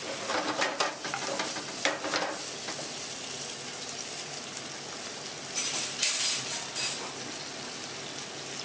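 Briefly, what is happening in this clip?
A pan of coq au vin sauce simmering and sizzling on the stove, with several louder stretches of stirring and scraping in the pan.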